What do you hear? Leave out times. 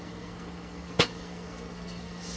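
Steady low hum of a running appliance or fan.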